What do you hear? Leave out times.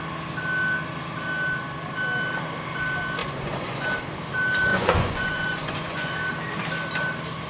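A backup alarm beeping in runs of high, even beeps over the steady running of a diesel excavator's engine during demolition. Crashes of falling debris break in a few times.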